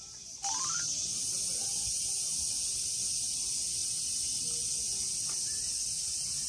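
A loud, steady chorus of shrilling insects, most likely cicadas, starting suddenly about half a second in, just after a short rising tone.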